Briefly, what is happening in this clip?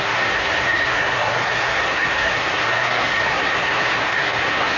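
Steady machinery noise of a running container ship: an even noise with a thin, steady high whine over it.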